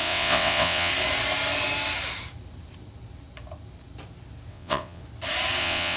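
Power driver running in two spells of about two and a half seconds each, backing steel mounting screws out of a guitar's tremolo bridge, with a sharp click between them.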